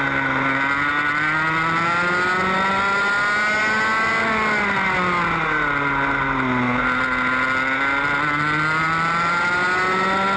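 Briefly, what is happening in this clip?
TAG kart's 125cc two-stroke engine, recorded on board at racing speed.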